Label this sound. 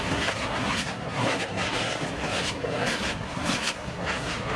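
siren, lava fissure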